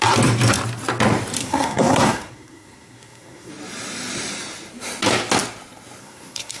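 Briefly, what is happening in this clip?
Hand rummaging through a case of screwdrivers and bits.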